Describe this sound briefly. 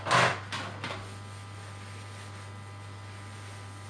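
Metal baking trays clattering as they are handled and set down on a counter.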